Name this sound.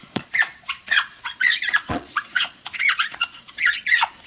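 parrot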